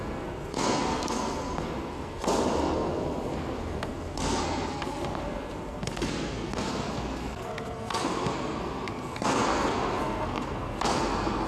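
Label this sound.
tennis ball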